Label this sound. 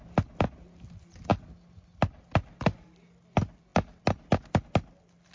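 hammer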